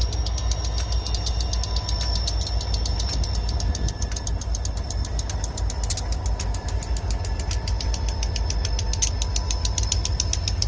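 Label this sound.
diesel locomotive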